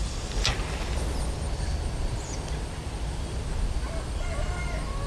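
One sharp click from the spinning reel about half a second in, over a low steady rumble of wind on the microphone; a few faint short tones come near the end.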